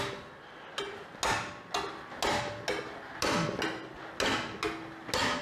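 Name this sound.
hammer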